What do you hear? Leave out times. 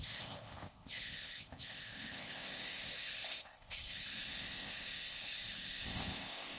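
Geo Tracker's four-cylinder engine revved hard again and again with the wheels spinning in deep mud, a stuck 4x4 trying to drive itself out.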